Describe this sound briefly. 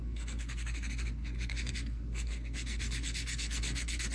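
Paper tortillion (blending stump) rubbed quickly back and forth over graphite on a paper tile, blending the shading.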